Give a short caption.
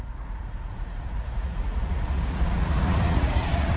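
Avanti West Coast express train approaching and passing through the station at speed.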